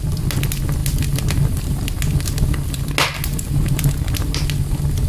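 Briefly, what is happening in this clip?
Wood campfire burning, the logs crackling with frequent sharp pops over a steady low rumble.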